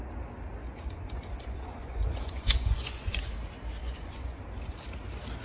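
Outdoor ambience: a low, fluctuating rumble of wind on the microphone, with a few faint clicks and rustles about halfway through.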